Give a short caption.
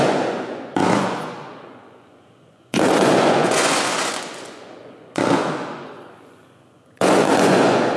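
Bright Star 2605 Frostbite 36-shot firework barrage cake firing shell after shell.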